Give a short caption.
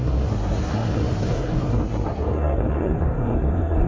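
Motor scooter engine running at low road speed.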